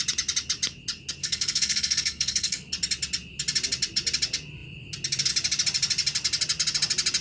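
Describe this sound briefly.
Eurasian tree sparrow singing.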